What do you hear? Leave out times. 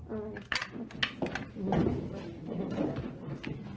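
Scattered knocks and clatter of handling, with low, indistinct voices.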